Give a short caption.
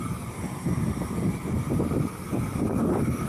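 Propane torch burning with a steady, uneven rumbling flame as it heats old asphalt to soften it for reshaping.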